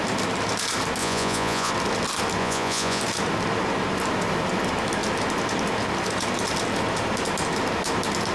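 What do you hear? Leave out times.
Plastic 5x5 Rubik's cube being turned by hand, its layers clicking and rattling in quick irregular runs over a steady background hiss.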